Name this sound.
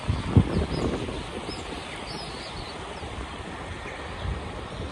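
birds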